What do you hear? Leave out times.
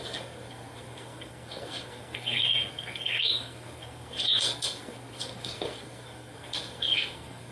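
Pet budgerigar (parakeet) chirping: about ten short, high calls scattered through the stretch, one or two at a time.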